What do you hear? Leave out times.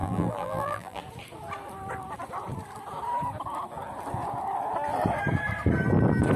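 Flock of hens and roosters clucking and calling while pecking at scattered wheat.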